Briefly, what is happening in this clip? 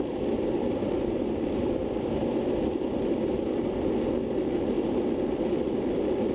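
Buttboard's wheels rolling fast on asphalt, with wind over a helmet-mounted microphone, a steady rush.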